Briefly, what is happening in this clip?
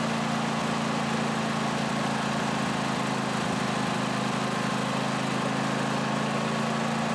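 Briggs & Stratton 26 hp twin-cylinder lawn tractor engine running steadily.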